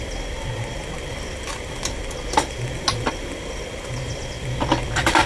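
Light clicks and knocks of an angle grinder sliding stand's plastic and metal parts being handled and fitted together, the green carriage set onto the black plastic base. The knocks come irregularly, with a cluster and the loudest knock near the end.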